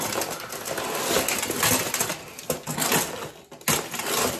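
Rustling and crinkling of a shopping bag and packaging as items are handled, with scattered clicks and a brief lull about three and a half seconds in.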